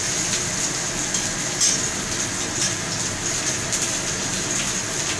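Potatoes, sliced onion and garlic sizzling steadily as they fry in oil in a pan, with one sharp tick about one and a half seconds in.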